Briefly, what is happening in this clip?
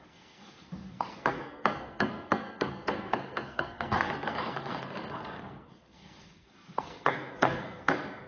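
Table tennis ball bouncing on the table in several runs, the bounces coming quicker and quicker each time as the ball settles.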